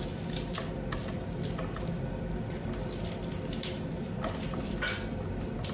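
Green beans being cut in half with a knife: light, irregular clicks and taps, several a second.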